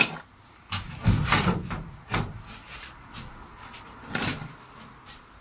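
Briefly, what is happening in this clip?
Irregular knocks and clunks of hand tools and wood being handled overhead while a roof strip is glued and fixed in place.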